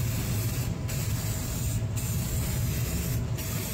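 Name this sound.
spray can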